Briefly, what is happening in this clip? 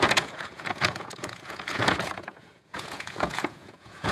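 Brown paper shopping bag crinkling and rustling as hands rummage in it and lift out packaged items, in quick bouts with brief lulls.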